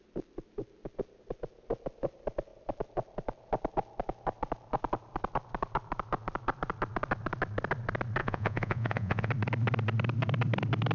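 Soundtrack suspense cue: rapid repeated pulses that speed up and rise steadily in pitch, with a low hum swelling beneath them in the second half, building tension.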